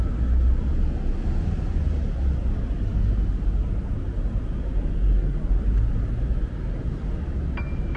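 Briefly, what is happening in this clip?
City street traffic.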